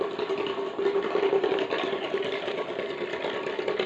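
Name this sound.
motor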